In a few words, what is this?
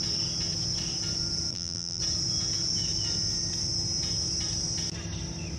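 insect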